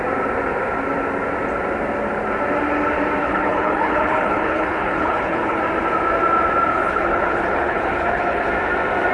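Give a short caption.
A steady, loud motor-like drone with a noisy hiss.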